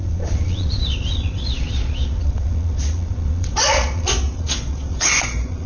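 Small puppy giving a faint high, wavering whine, then a few short sharp barks from about three and a half seconds in.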